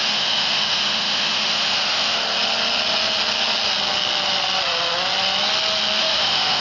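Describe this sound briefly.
FPV quadcopter's brushless motors and propellers whining, heard from the camera on board the quad; the pitch wavers up and down together as the throttle changes.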